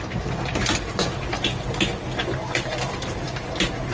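A utensil stirring a wet batter of soaked bread, milk, sugar and eggs in a bowl, tapping and clicking lightly and irregularly against the bowl about three times a second.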